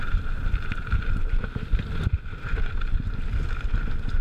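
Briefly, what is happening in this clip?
Mountain bike ridden fast over a rough forest singletrack, heard from a chest-mounted GoPro: constant wind buffeting on the microphone over tyre noise and a steady rattle of knocks from the bike on the bumpy trail.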